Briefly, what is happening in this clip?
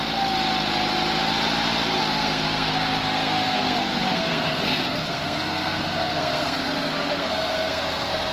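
Massey Ferguson tractor diesel engines straining under a heavy load, pulling and pushing a trolley heaped with soil.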